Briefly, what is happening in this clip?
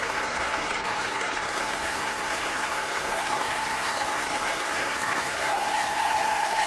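Steady applause from a crowd.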